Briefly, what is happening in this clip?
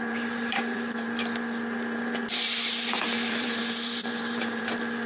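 Steady electrical hum in a kitchen, with scattered light clicks and knocks from a nonstick pan and its glass lid.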